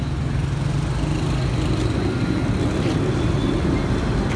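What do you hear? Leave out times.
Street traffic.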